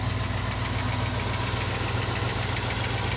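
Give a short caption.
International V8 engine starting up and idling steadily with a fast, even valvetrain ticking, the sign of two soft hydraulic lifters that are not pumping up and holding pressure.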